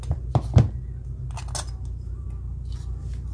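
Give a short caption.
Small pliers working the thin metal tabs of a 1977 Corvette dash clock's case.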